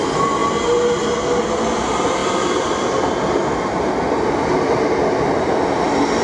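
Southeastern electric multiple unit moving along the platform: a steady rumble of wheels on rail with thin whining tones over it from the traction motors and wheels.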